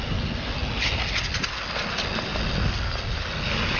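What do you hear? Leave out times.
A Canyon Torque full-suspension mountain bike being ridden on pavement.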